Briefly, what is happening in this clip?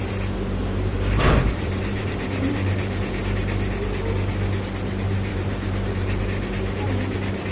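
Red coloured pencil shading on paper in quick back-and-forth strokes, a continuous scratchy rubbing of the lead.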